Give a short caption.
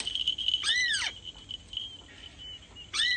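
Bird calls played back as a lure: a few loud, sharp arched chirps.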